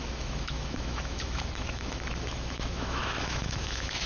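Eating sounds close to the microphone: scattered sharp clicks and wet mouth sounds of chewing stew and rice, with a short noisy slurp about three seconds in.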